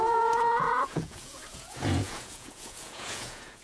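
Pig at its pen board giving one long, rising whine that breaks off about a second in, followed by a single low grunt.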